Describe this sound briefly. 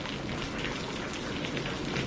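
Steady rain falling.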